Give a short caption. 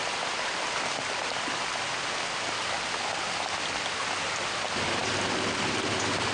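Rain falling steadily.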